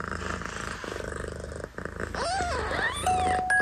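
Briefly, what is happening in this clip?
Newborn Ragdoll kittens mewing in many short, high squeaks that rise and fall, while they nurse, over the mother cat's steady low purr.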